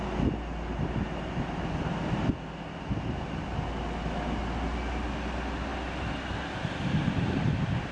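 High Speed Train pulling away from the platform, its Class 43 diesel power car running with a steady high whine over a rumble. A knock about two and a half seconds in, after which the low hum drops away.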